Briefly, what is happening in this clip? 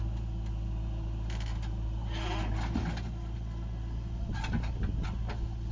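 Diesel engines of an Eicher 551 tractor and a JCB backhoe loader running steadily, with short bursts of scraping and clatter as the backhoe bucket digs into and lifts soil several times.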